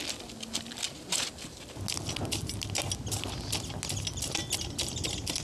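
Wood fire crackling: irregular sharp pops and snaps, coming thicker about two seconds in, when a faint low rumble joins underneath.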